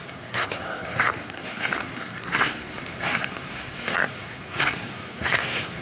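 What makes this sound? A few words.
footsteps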